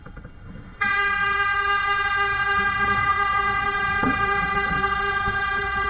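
Cane train diesel locomotive sounding its horn: one long, steady blast starting about half a second in and lasting about five seconds, then a brief second toot. A single sharp knock is heard partway through the long blast.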